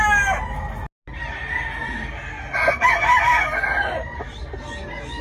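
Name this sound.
rooster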